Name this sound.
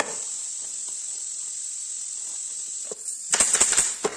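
staple gun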